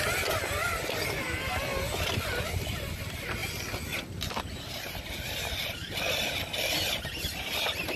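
Wind rumbling on the microphone, over the faint whine of an RC rock crawler's electric motor and gears and scattered clicks of its tyres and chassis on rock.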